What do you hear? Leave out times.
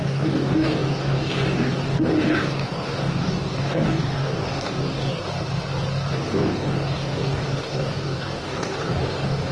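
Potato-and-onion pakoras sizzling as they deep-fry in hot oil in a metal pan, a steady bubbling sizzle over a low hum.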